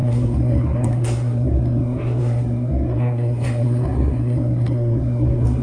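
A steady low hum throughout, with a few faint, brief scrapes and ticks of a slip of paper being pushed against the breech of a Martini-Henry rifle at the gap between the breech block and the case head. The paper does not go in: the fit is tight.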